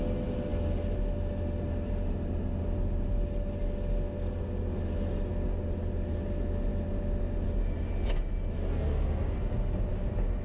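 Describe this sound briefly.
Tractor engine and drivetrain running under way, heard from inside the cab.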